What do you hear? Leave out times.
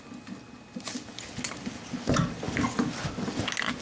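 Irregular light metallic clinks and taps of hand tools against metal toilet hardware.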